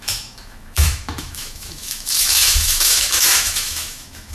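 A sharp knock on the table about half a second in, then crinkling and tearing of a foil trading-card pack wrapper, a 2013-14 Panini Contenders hockey pack, being ripped open by hand.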